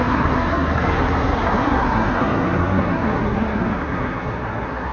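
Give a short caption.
Road traffic.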